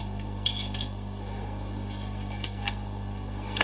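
Stainless steel wire skewer rack clinking and tapping against a plastic air fryer crisper plate as it is set in place: a handful of light metallic clicks, the loudest about two-thirds of a second in, over a steady low hum.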